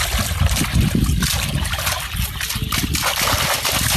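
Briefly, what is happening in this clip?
Water splashing and sloshing irregularly as a cast net is shaken and dragged through muddy shallow water by men wading in it.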